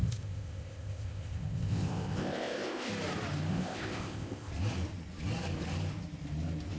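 Rock buggy engine running steadily, then revved up and down over and over from about one and a half seconds in as the throttle is worked to crawl the buggy up a rock ledge.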